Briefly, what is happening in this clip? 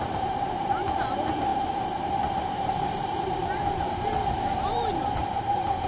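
Shinkansen and commuter trains running along the tracks below.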